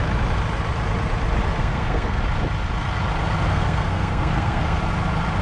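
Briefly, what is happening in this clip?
2.7-litre three-cylinder diesel engine of a 1999 Massey Ferguson 4215 tractor running steadily at a constant speed.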